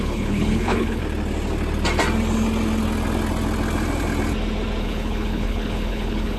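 John Deere tractor engine idling steadily, with two sharp knocks about a half and two seconds in.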